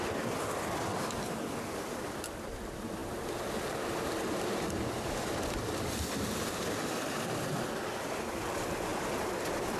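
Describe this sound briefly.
Sea surf washing and breaking over rocks, a steady rush that swells and eases in slow surges, with a few faint clicks.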